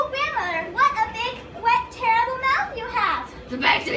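Children's voices: several kids talking and calling out in quick bursts, with no clear words.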